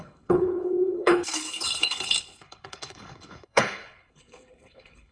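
Ice cubes clinking in a glass Mason jar as iced coffee is made, with a run of short noisy bursts and a single sharp knock a little over three seconds in; coffee poured over the ice near the end.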